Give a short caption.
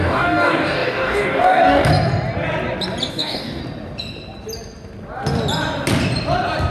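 Volleyball rally in a reverberant gymnasium: sharp smacks of the ball being served, set and hit, echoing off the walls, mixed with players' calls and spectators' shouts.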